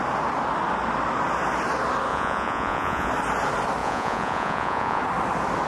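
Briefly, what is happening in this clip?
Road traffic on a busy multi-lane city road: a steady wash of cars driving past.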